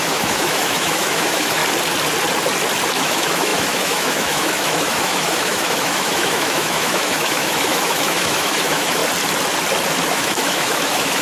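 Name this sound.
waterfall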